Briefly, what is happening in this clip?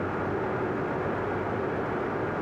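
Isuzu 3.2-litre petrol V6 running steadily just after a jump start from a small lithium booster.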